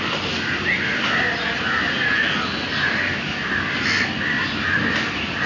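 Alexandrine parakeet calling close up: a string of short calls, about two a second.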